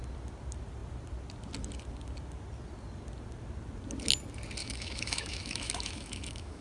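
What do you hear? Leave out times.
Spinning rod and reel being handled: a few sharp clicks.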